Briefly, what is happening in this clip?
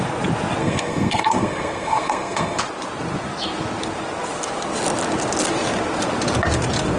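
Hands working a motorcycle's rubber spark plug caps among the engine's hoses: rubbing and rustling.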